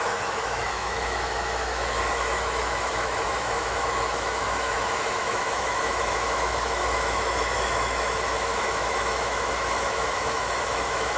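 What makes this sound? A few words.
hair dryer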